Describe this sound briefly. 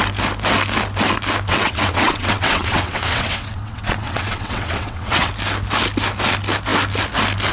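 Soapy IKEA loofah squeezed and kneaded by hand in sudsy water.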